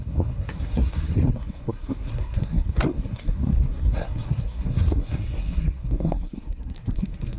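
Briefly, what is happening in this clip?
Wind buffeting the microphone on a boat at sea, a dense low rumble full of short knocks, with boat and water noise underneath.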